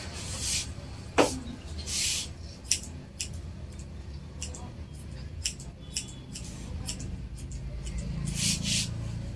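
Hair-cutting scissors snipping through long hair during a light trim of the ends: a string of short, faint, crisp snips at irregular intervals.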